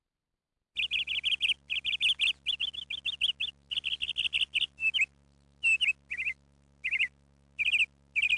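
House martin calls: rapid, dry chirruping twitters in dense runs, breaking into shorter separate bursts in the second half, over a faint steady hum.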